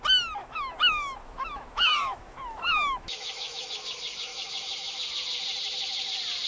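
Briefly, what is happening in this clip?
A fast-pulsing, insect-like buzz.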